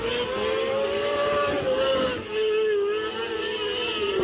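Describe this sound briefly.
Engines of small winged dirt-track race cars running at speed on hot laps, their notes wavering up and down as they circle.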